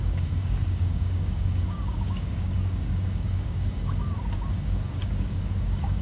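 Outdoor pond-side ambience: a steady low rumble, with a small bird chirping faintly a few times about two and four seconds in. A brief rustle comes near the end.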